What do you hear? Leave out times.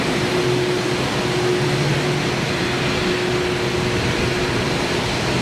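Jet aircraft engine noise during a takeoff.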